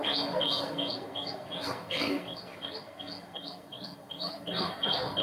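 A bird chirping over and over: faint, short high chirps at an even pace of about three a second.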